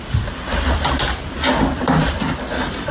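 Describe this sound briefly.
Cardboard box being opened by hand: faint scattered rustles and scrapes of the flaps.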